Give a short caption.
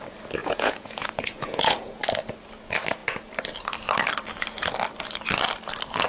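Close-miked crunching and chewing of chocolate-coated bites with a soft white filling: quick, dense crackles and mouth clicks as the chocolate shell breaks and is chewed. A faint steady hum lies underneath.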